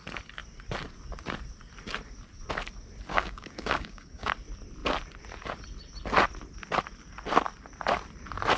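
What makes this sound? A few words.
footsteps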